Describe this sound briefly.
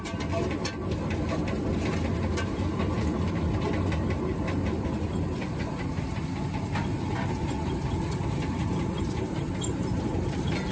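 Tractor-PTO-driven Herbst compact agri-crusher running, with steady machine noise and frequent sharp clicks and clatters as stone and brick break through its jaws.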